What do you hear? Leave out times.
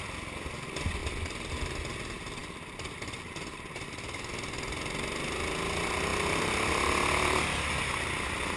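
Honda GX390 single-cylinder four-stroke kart engine heard onboard, rising steadily in pitch under full throttle and dropping back each time the throttle is lifted, several times over.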